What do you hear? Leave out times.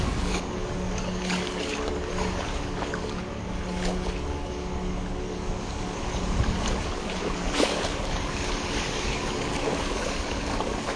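Sea surf at the shoreline with wind buffeting the microphone, over a steady low engine hum.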